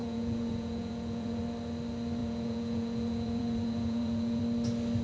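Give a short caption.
Rhaetian Railway electric train running, heard inside the driver's cab: a steady electric hum with several fixed tones over a low rolling rumble from the wheels on the track.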